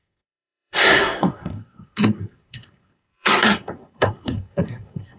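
Handling noises from the opened demolition breaker being worked on by hand at the bench: two brief scrapes, each followed by a run of sharp metal clicks and taps.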